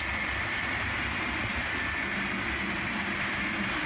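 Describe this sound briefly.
Model freight cars rolling past close by on the layout's track: a steady rolling whir from the wheels over a low rumble.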